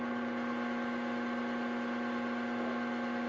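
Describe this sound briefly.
Milling machine spindle running with an end mill cutting into an aluminium tube.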